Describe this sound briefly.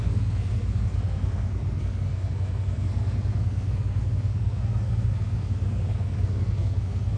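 Motorboat engine running with a steady low hum.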